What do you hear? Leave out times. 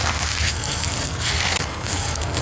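Footsteps crunching and rustling through dry leaf litter, an uneven run of steps.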